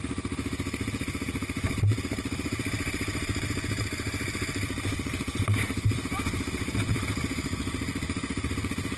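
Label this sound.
quad bike engine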